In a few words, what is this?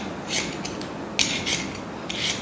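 vegetable peeler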